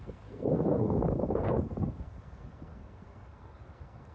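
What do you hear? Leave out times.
Wind gusting across the microphone in three loud rumbling bursts, with a quieter steady hiss of wind and small waves on the shore between them.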